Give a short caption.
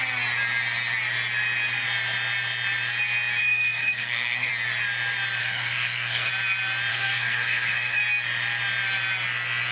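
Dremel variable-speed rotary tool spinning a Scotch-Brite abrasive pad against brass and metal parts, scuffing and polishing them. Its high, steady whine dips and rises in pitch again and again as the pad is pressed on and eased off.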